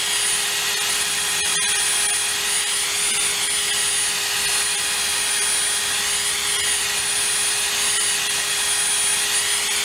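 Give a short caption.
DeWalt cordless drill spinning a wheel cylinder hone at high speed inside a rusty pintle hitch sleeve, honing rust out of the bore.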